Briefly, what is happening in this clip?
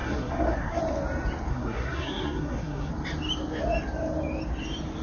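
Mixed wild birdsong.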